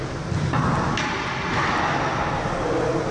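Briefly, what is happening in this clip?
Squash rally: the ball is struck by the rackets and thuds off the court walls again and again, each hit sharp and echoing.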